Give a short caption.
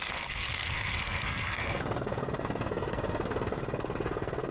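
Wind and breaking water rushing over a sailing yacht in a storm.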